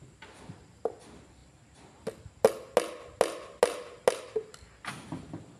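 Hand hammer blows: a few light taps, then a run of about six sharp strikes a little over two a second, each with a short ringing tone, then lighter taps near the end.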